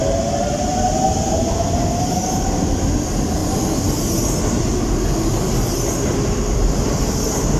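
Chiba New Town Railway 9100-series electric train pulling away: its traction motors whine in two tones that rise in pitch through the first few seconds as it accelerates, over a growing low rumble of wheels on rail.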